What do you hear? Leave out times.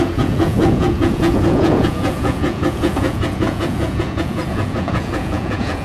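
Narrow-gauge steam locomotive passing close by, its exhaust beating rhythmically.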